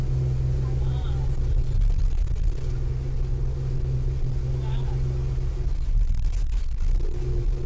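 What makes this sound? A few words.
bus engine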